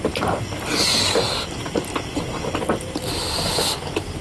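Close-miked chewing and wet mouth clicks from eating rice and pork curry by hand, with two hissing breaths through the mouth, about a second in and again near the end, typical of reacting to chili heat.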